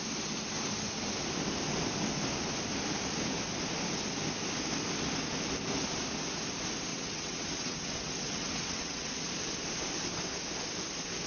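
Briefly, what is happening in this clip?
WashTec SoftCare 2 Pro rollover car wash in its brush-wash-with-polish stage: rotating brushes and water spray making a steady, loud hiss.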